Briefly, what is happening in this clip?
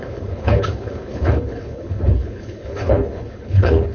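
Siemens WG56 iQ700 washing machine drum turning during its smartFinish steam phase.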